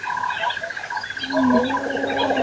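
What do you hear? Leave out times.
African lion roaring.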